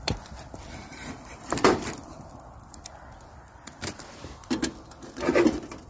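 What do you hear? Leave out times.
Wood fire crackling and popping in a metal fire pit.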